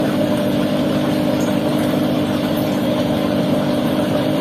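Steady low machine hum made of a few constant tones, unchanging throughout.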